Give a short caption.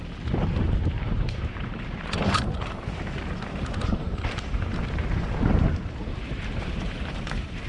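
Mountain bike riding down a rough dirt forest trail, heard from a helmet-mounted camera: wind buffets the microphone in a continuous low rumble, while the tyres on dirt and the bike rattling over bumps give many sharp knocks throughout.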